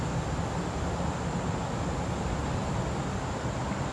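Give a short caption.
Insects chirping in short, very high-pitched pulse trains over a steady rushing outdoor background.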